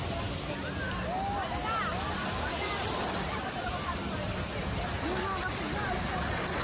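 Sea waves washing on a sandy shore, with wind on the microphone and a babble of many distant voices; a louder wash swells up near the end.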